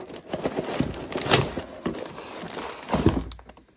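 A LEGO set's cardboard box being opened and its contents handled: a run of scraping and rustling with a few louder strokes, stopping shortly before a couple of knocks near the end.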